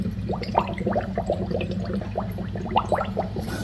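Water draining out of a homemade aluminum-bowl sink's plastic drain tailpiece into a kitchen sink below, falling as a quick, irregular run of small drops. Each drop is a short plink that rises in pitch. It is faint.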